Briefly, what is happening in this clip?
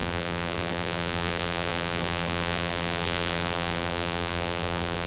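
Big storm waves on Lake Superior breaking continuously, a dense, steady wash of surf that swells slightly now and then.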